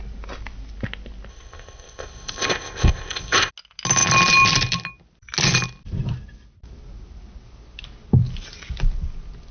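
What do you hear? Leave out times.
Close-up kitchen handling sounds: small crunches and clicks as a piping nozzle is pushed into crisp baked choux eclair shells.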